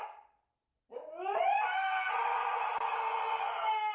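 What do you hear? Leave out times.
A husky howling: four long howls with short breaks between them.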